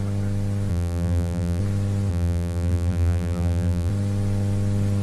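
Steady low electrical mains hum with faint buzzing overtones.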